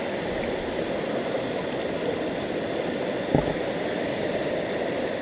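Steady rush of a stream's running water, with one soft knock a little past halfway; the sound fades down at the end.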